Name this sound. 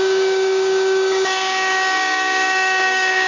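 router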